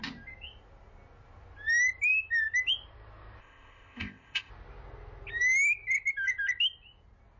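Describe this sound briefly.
White-rumped shama calling.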